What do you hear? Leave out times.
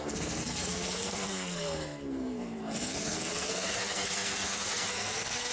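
Yamaha RX-King two-stroke single-cylinder engine revving through a racing-tuned, standard-look exhaust.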